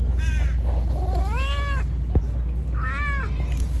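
Tabby cat meowing three times: a short meow, a longer rising-and-falling one, then another short meow. A single sharp click comes between the second and third.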